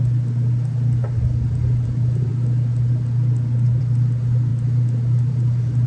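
A steady low hum, with a faint click of the plastic waffle plates being handled about a second in.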